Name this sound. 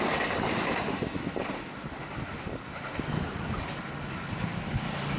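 passenger train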